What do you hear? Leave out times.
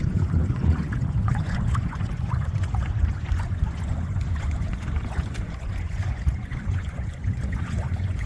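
Wind buffeting the microphone over water splashing and trickling along the hull of a small sailboat under sail, with a few faint clicks.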